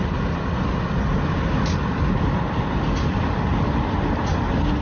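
Loud, steady rush of wind and road noise from a car driving with its window open, the wind buffeting the microphone held at the window.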